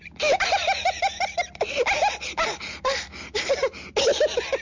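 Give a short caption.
A person laughing in long fits of rapid, high-pitched 'ha-ha' bursts, broken by stretches of quick, wheezy gasping breaths between the fits.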